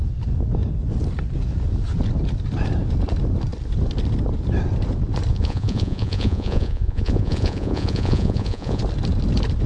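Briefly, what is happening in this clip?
Cannondale mountain bike clattering and rattling over rocky, uneven ground, with a constant rumble of wind buffeting the handlebar camera's microphone.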